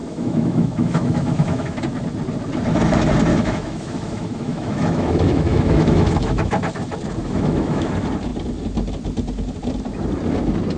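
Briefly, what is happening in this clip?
Automatic car wash heard from inside the car: rotating brushes, water jets and cloth strips beating and sluicing over the windshield and body in a loud, rumbling wash.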